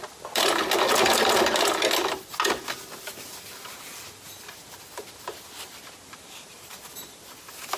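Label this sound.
sewing machine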